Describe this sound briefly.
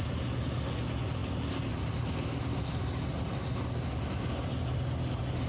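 Vehicle engine running as it drives, heard from inside the cab: a steady low drone with no break.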